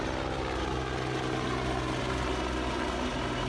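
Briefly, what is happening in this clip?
Bell 430 twin-turbine helicopter flying past.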